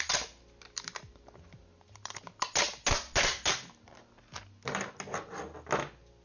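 Clear packing tape being pulled off the roll in loud rips: one at the start, the loudest run about three seconds in, then softer handling of the tape strip about five to six seconds in.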